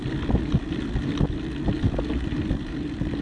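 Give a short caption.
Mountain bike ridden fast down a dirt trail: a steady low rumble of tyres and wind buffeting the action-camera microphone, broken by frequent knocks and rattles from the bike as it hits bumps.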